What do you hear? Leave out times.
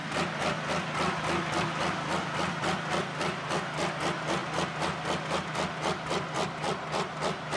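Turbocharged diesel engine of a John Deere 4640 pro stock pulling tractor running hard.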